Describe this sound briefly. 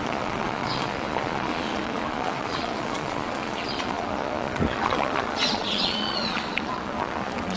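Birds chirping over a steady rushing hiss.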